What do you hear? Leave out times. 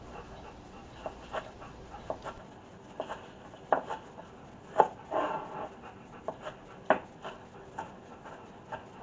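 Chef's knife chopping green onions on a plastic cutting board.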